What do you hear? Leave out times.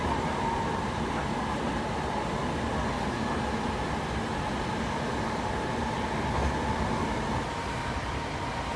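Hankyu 8000-series train running at speed, heard from inside the car: a steady rumble of wheels on rail with a thin steady whine.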